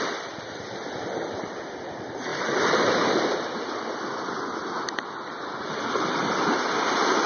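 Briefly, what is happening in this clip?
Small waves washing through shallow water over sand.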